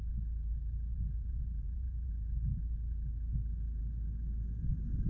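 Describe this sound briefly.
Low, uneven rumble of riding noise, wind and road, on the microphone, with a faint steady high whine.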